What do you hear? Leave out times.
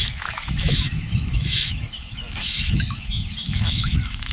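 Wind buffeting the microphone in uneven gusts.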